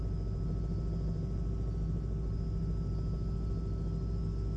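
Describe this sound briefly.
Helicopter in flight, heard from inside the cabin: a loud, steady drone of engine and rotor.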